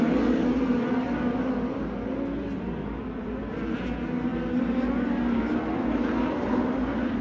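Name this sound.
race car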